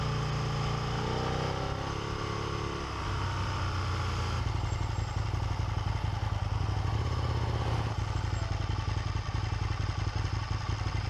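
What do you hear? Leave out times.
Motorcycle engine heard on the move, its pitch rising and falling as it accelerates and backs off through bends, over steady wind and road rush.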